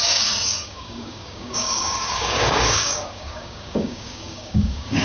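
Handling noise from a phone camera being moved over a paper notebook: two soft hissing rustles, then a few low bumps near the end.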